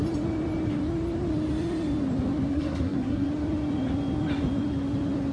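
Freight train of loaded covered hopper cars rolling slowly past: a dense low rumble with a steady, slightly wavering drone over it.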